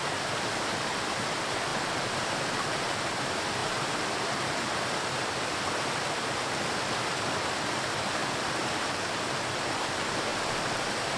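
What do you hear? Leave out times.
Waterfall cascading down rock ledges: a steady, even rush of falling water that never lets up.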